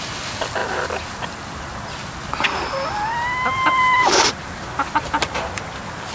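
Chickens feeding, with one drawn-out hen call a little past halfway that rises slightly and then holds. A brief rush of noise follows, then a few light taps as beaks peck at wet bread in a pan.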